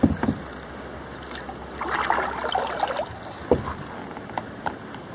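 Kayak paddling on calm water: the paddle dipping and dripping, with a few light knocks of the paddle against the hull.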